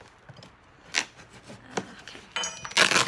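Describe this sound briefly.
Cardboard shipping box being opened by hand: light taps and scrapes.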